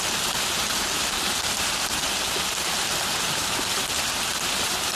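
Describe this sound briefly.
Steady rain falling, an even hiss with scattered single drop ticks.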